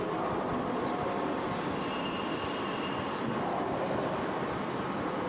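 Marker writing on a whiteboard: the felt tip scratching across the board in a run of short strokes.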